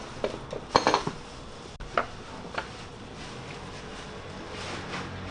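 A few light metallic clinks and knocks of tools and parts being handled at the engine's crankshaft damper pulley, reached through the wheel well, the sharpest about a second in, over a faint steady hiss.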